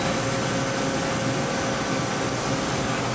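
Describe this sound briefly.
A 2006 OKK VP600 five-axis vertical machining center running: a steady, even machine hum with one held tone that does not change.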